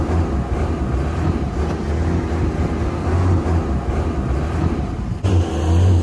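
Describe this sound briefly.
Longtail boat engine running steadily, with wind and water noise.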